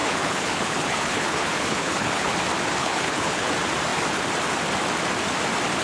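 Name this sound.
stream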